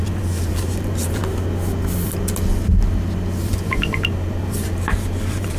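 Thin plastic card sleeve crinkling and rustling in gloved hands as a trading card is slid into it, with scattered light clicks and two dull knocks, one about three seconds in and one near the end, over a steady low hum.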